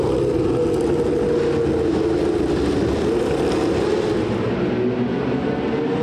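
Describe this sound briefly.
Racing car engine running at speed on the circuit.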